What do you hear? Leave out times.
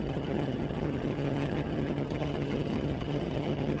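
Renegade-class stock car's engine running hard at racing speed, heard from on board, its pitch rising and falling a little as the car goes round the track.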